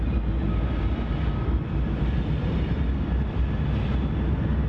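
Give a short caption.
Diesel-electric freight locomotives running as they move along the yard track: a steady, loud, low engine rumble.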